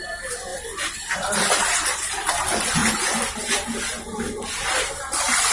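Water splashing and sloshing in basins as fish are washed by hand, an uneven wet hiss that swells louder at times.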